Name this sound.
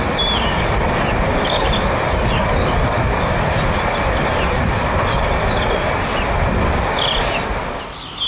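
weir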